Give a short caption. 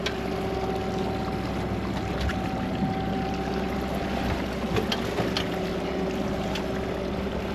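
Boat motor running with a steady hum at trolling speed, with wind and water noise and a few light knocks on the boat.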